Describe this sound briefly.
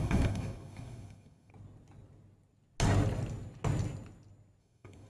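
A metal slotted spoon knocking against a wok while fried samosas are lifted out of the oil.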